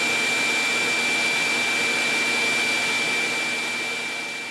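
Shop vacuum running through a wide 4-inch hose, a steady rush of air with a high steady whine. The wide hose slows the air too much to pick up the sawdust well. The sound fades away near the end.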